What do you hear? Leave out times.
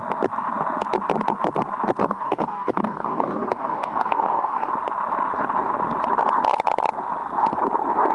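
Strong river current heard underwater: a steady rushing hiss with many sharp small clicks and knocks scattered through it.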